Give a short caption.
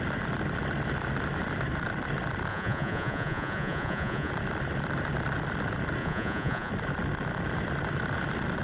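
Vehicle travelling at highway speed: a steady engine drone with wind and road noise, a constant low hum under a steady hiss that does not change.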